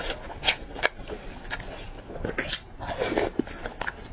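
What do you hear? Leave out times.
Close-miked mouth sounds of eating slippery sheet noodles in spicy stew: wet chewing with many short lip smacks and clicks, and a few longer, louder slurps.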